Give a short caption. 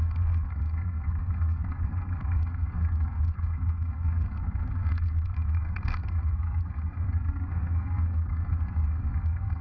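Steady low rumble of wind buffeting the microphone of a camera on a moving mountain bike.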